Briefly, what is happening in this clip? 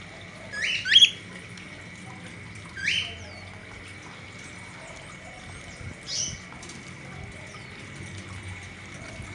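Cockatiels calling: short rising whistled calls, about six of them, some in quick pairs.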